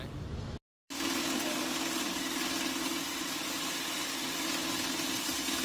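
Banknote counting machine running: a steady motor hum under a fast, even riffle of notes passing through it as a stack is counted. It starts suddenly about a second in, after a brief silence.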